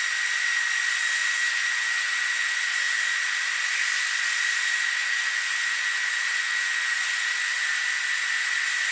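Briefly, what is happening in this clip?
Induction heating machine running steadily while heating a saw-blade tooth for hardening: a constant hiss with a steady high-pitched whine that does not change.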